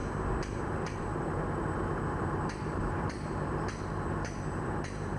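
Hammer blows on the steel track of an M113 armoured personnel carrier, sharp metallic strikes about two a second, three at first, then after a short pause six more.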